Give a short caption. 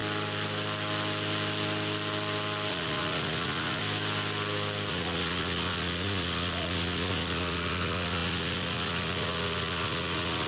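Cessna 206's six-cylinder piston engine and propeller running at steady high run-up power.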